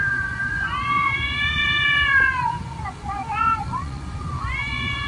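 Two cats in an aggressive standoff, yowling at each other: long, drawn-out, wavering yowls of a second or two each that rise and then sag in pitch. About two and a half seconds in there is a cluster of shorter, broken cries, and another long yowl starts near the end.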